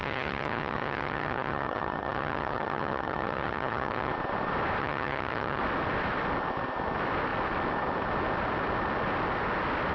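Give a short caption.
Onboard sound of an HD-Wing RC flying wing in flight: the electric motor and propeller give a steady high whine that shifts slightly lower and back up a few times, under a heavy rush of airflow on the microphone.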